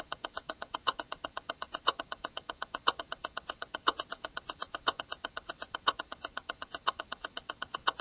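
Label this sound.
watch movement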